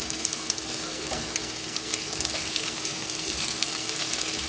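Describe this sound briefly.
Sliced kielbasa sausage and bell peppers sizzling and crackling in a hot skillet as the sausage goes into the pan.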